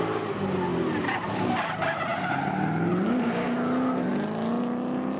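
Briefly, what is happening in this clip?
Drift cars sliding in tandem: engines held at high revs, their pitch rising and falling with the throttle, over the hiss and squeal of tyres skidding on asphalt.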